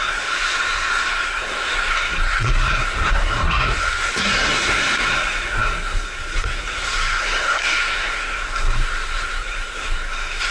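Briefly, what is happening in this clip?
Ice hockey skates gliding and scraping on rink ice, close to a helmet-mounted camera, over a steady hum.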